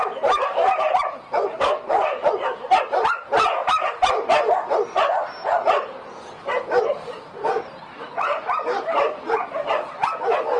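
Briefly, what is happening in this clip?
Dogs barking and yipping continuously, the calls overlapping one another, with many sharp strokes mixed in.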